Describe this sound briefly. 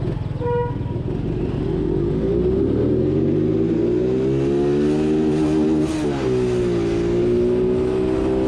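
Honda Biz motorcycle's single-cylinder engine while riding. A steady low rumble with some clatter comes first.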